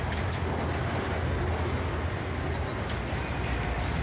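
Steady din of a crowded pinball arcade hall: a low rumble and a general wash of noise, with scattered sharp clicks and knocks from the pinball machines being played.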